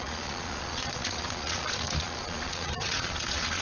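Contact paper and its printed paper being peeled off a cut MDF sign, with irregular crinkling and crackling as the sheet tears away.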